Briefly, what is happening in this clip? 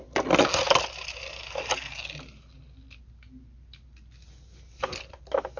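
Hard plastic of a Hess toy RV and its toy motorcycle being handled.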